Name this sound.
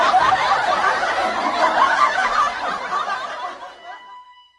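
laughter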